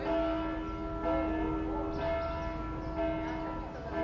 Church bells - Church bells; Sunday Mass
Church bells at noon. People going home from Sunday Mass. Birds (common house martin) singing. Village life on a Sunday. Recorded with Zoom H2n (XY, on a tripod, windscreen, gain at approximately 8.5).